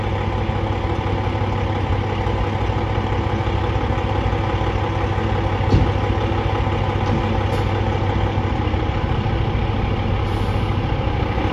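A fire engine's diesel engine idling steadily, with one brief click about halfway through.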